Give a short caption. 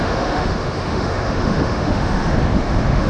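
Motorcycle engine running on the road with wind rushing past the microphone.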